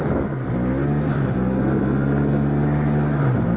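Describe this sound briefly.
ATV engine running while being ridden through snow.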